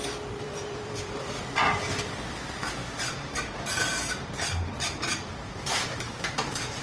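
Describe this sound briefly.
A trowel scraping and dabbing mortar into the joint under a marble countertop: irregular short scrapes and taps on stone.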